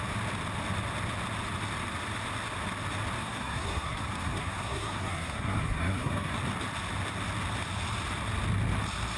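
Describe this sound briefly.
Loud, steady wind rush of skydiving freefall buffeting a helmet-mounted camera's microphone.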